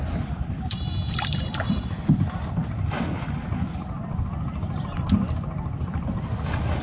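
A small wooden boat being paddled on a lake: water gurgling and lapping against the hull over a steady low rumble, with a few sharp knocks of wood on wood, the loudest about two and a half and five and a half seconds in.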